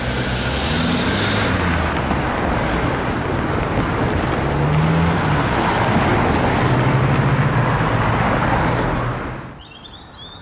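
Cars driving over a level crossing close by, with tyre noise and engine hum swelling as they pass. This ends abruptly about nine and a half seconds in, leaving a much quieter background with a few faint high chirps.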